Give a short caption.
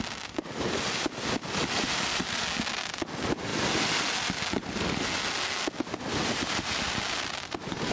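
A 2-inch bore, 49-shot display firework cake firing a continuous barrage, each shot's crackling tail and crackling palm break giving a dense, unbroken crackle full of sharp pops.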